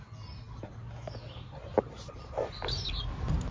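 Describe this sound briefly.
Birds chirping now and then in the background.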